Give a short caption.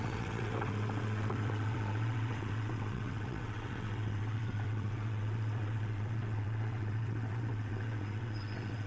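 Komatsu crawler excavator's diesel engine running as the machine tracks away down a dirt slope: a steady low drone with small shifts in pitch.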